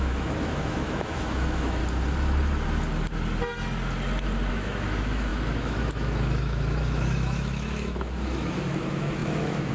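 Steady din of road traffic with car horns and a low hum, which drops away near the end.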